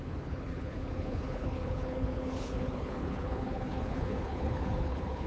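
Coach bus engine running as the bus pulls in, a steady hum over low rumble, with one short hiss about two and a half seconds in.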